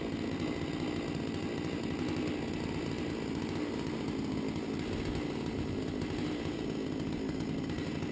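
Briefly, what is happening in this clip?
Modified 99cc MS660-clone chainsaw on an Alaskan-style chainsaw mill.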